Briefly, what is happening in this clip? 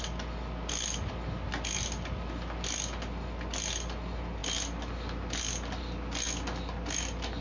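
Socket ratchet wrench clicking in short repeated bursts as it turns in a dirt bike's threaded wheel axle.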